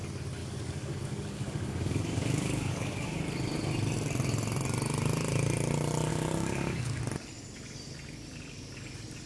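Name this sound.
road traffic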